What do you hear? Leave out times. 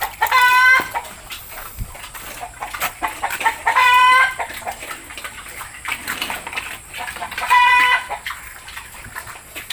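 Chickens calling.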